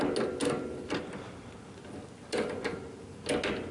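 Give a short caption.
Lathe chuck being tightened with its chuck key on a small steel part: irregular metallic clicks and clunks from the key and jaws.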